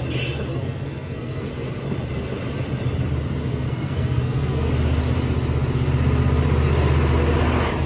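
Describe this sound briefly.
Long Island Rail Road diesel push-pull train of bilevel coaches passing.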